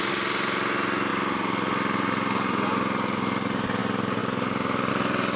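Small petrol engine running steadily at constant speed, belt-driving a flour-mill grinder (chakki) that is grinding roasted chickpeas into sattu.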